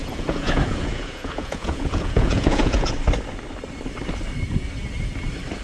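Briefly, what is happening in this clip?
Mountain bike riding fast down a dirt singletrack: tyres rolling over dirt and roots, with the chain and frame rattling in repeated clatters over bumps and a steady low rumble of wind on the microphone.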